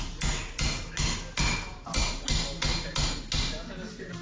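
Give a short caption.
Small hammer tapping a metal setting tool down onto a bicycle fork's steerer tube.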